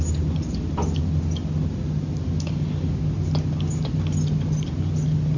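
Fingertips dabbing and blending foundation on a face: faint, irregular small clicks and soft skin ticks, a few a second, over a steady low room hum.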